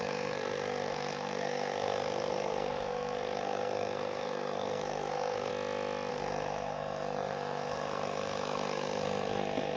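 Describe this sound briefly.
Electric palm massager's motor running with a steady buzzing hum as its head is worked over a cat's fur.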